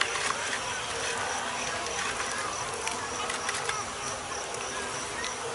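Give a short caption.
Night insects chirping steadily, a high pulsing trill with a lower pulsing note beneath it, plus a few faint clicks.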